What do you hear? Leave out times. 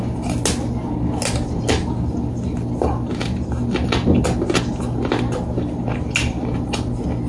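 Close-up crunching of raw green mango being chewed.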